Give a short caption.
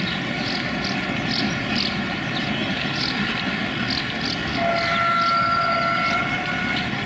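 A distant freight train, hauled by an LDE2100 (060-DA) diesel-electric locomotive, heard faintly as a steady low rumble with small clicks.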